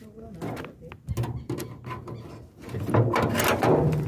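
Clicks and metal clunks of an old Volkswagen Passat's hood being unlatched and lifted open, louder near the end.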